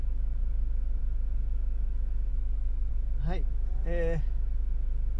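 Camper van's engine idling while the van stands stopped, a steady low hum heard inside the cab. A man's voice sounds briefly about three and a half seconds in and again near the end.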